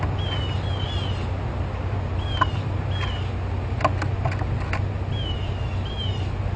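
Wild birds calling nearby: short downward-slurred chirps, mostly in pairs, repeated every second or two over a steady low hum. A few sharp clicks in the middle come from an eastern grey squirrel cracking seeds on a wooden platform feeder right by the microphone.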